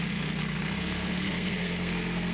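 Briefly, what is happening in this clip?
Working a wooden board: several short scraping strokes and a couple of knocks.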